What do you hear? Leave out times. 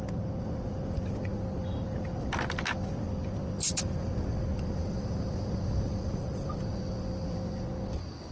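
A few sharp clicks from a metal butane gas canister being handled and fitted to a brass connector.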